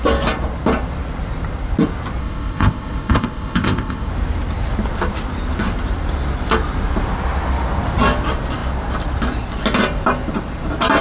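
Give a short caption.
Irregular clicks and light crackles from a heated knife blade pressed down through a plastic credit card against a steel surface.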